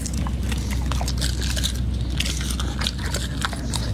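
Chocolate Labrador biting and chewing raw meat off a rib bone: a dense run of quick wet crunches and clicks over a steady low rumble.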